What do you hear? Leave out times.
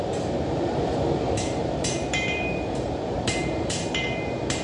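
Steady roar of a forge burner running throughout.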